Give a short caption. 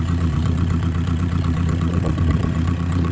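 Diesel tractor engine running steadily at a constant low speed, with an even rhythmic chug and no revving.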